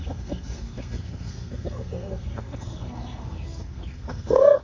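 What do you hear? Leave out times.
Roosters and hens clucking quietly while foraging.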